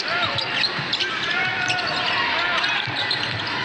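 Basketball being dribbled on a hardwood court, with scattered short squeaks of sneakers on the floor over a steady arena crowd murmur.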